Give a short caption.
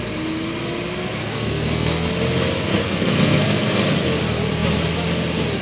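Volvo B7LA articulated bus heard from inside the passenger saloon while moving: a steady diesel engine hum.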